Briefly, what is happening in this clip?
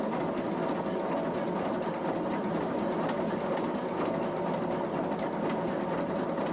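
Aveling Barford DY road roller's diesel engine running steadily.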